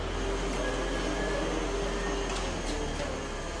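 Steady mechanical hum and rushing noise, with a faint steady tone through the middle and a few faint clicks.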